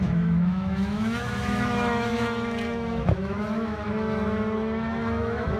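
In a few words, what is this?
rally car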